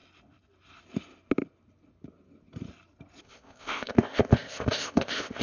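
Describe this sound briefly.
A cat scratching and scraping at cardboard right up against the phone: an irregular run of scrapes and sharp clicks.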